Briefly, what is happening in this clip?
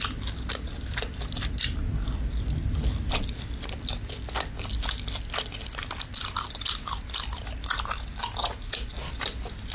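Close-miked chewing and biting of beef steak and a cooked onion slice dipped in steak sauce, with many small wet clicks and crunches, over a steady low rumble.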